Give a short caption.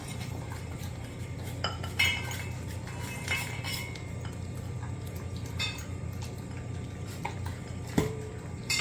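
Small terrier-Chihuahua mix dog eating from a bowl: scattered clinks and taps as its metal collar and leash hardware and its muzzle knock against the bowl.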